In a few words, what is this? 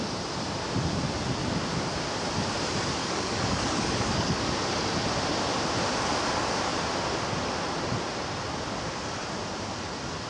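ocean waves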